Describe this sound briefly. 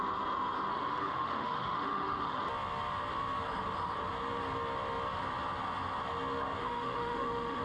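Steady, loud mechanical noise of running machinery.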